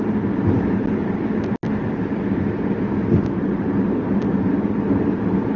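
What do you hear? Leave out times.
Road noise inside a moving car on a highway.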